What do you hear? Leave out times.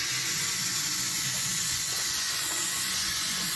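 Compressed air hissing from an air blow gun aimed along the rear window's glass channel.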